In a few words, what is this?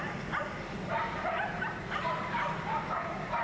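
dog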